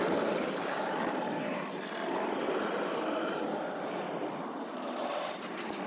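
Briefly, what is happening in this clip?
Automatic tunnel car wash heard from inside the car: water spray and rotating cloth brushes scrubbing over the body and windshield.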